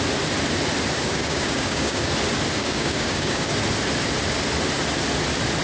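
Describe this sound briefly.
Huibang Falls, a tall waterfall, pouring into its rock plunge pool.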